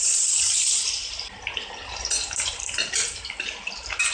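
Sliced onions hitting hot oil in a steel pan for deep-frying: a loud burst of sizzling that eases after about a second and a half into steady frying crackle. A few sharp clinks of a spoon against the pan come through it.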